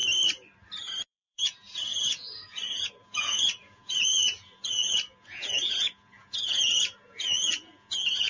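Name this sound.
parrot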